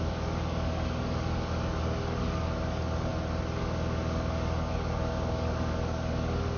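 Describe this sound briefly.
Light single-engine airplane's piston engine and propeller running steadily in flight, heard from inside the cockpit as a constant, unchanging drone.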